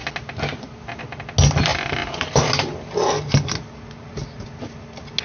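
Small clicks and taps of parts being handled on a carbon-fibre quadcopter frame as spacer sleeves and the antenna holder are fitted onto the rear standoffs, with two sharper knocks about a second and a half and two and a half seconds in.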